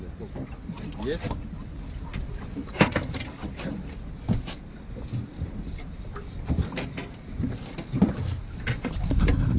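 Wind rumbling on the microphone by open water, with scattered handling knocks and faint voices.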